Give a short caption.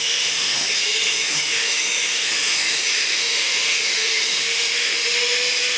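Handheld angle grinder with an abrasive disc running at full speed against the face of a weathered wooden plank: a steady motor whine under a loud hiss of the disc on the wood.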